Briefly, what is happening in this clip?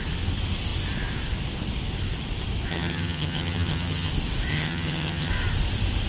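Crows cawing several times, short calls spread irregularly, over a steady outdoor noise haze.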